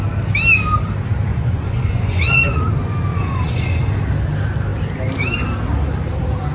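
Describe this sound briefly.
Kitten meowing.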